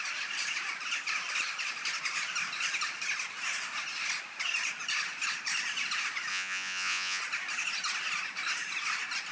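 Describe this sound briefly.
A large rook colony cawing, with many birds calling over one another in a steady, unbroken din.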